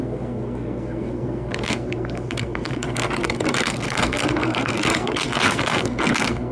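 Rapid, dense scratching and rustling on paper close to the microphone, starting about one and a half seconds in and stopping shortly before the end, over a low steady hum.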